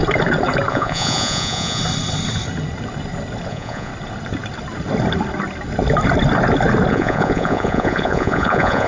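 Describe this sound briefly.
Scuba diver breathing through a regulator underwater.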